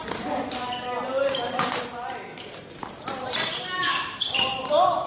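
A badminton player's shoes stepping and squeaking on a hard hall floor during shadow footwork, in many quick uneven strokes, over voices talking in the background.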